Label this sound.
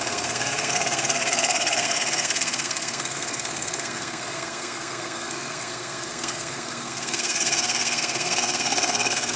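lathe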